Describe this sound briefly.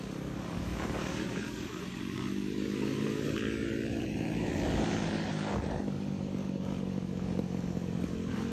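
Yamaha YFZ450R quad's 450 cc single-cylinder four-stroke engine running hard, its pitch rising and falling again and again as the throttle is worked to hold a long wheelie.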